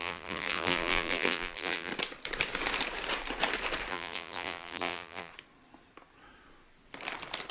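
Plastic snack bag of coated peanuts being opened and crinkled as a hand digs into it, for about six seconds; then it goes quieter, with one short rustle near the end.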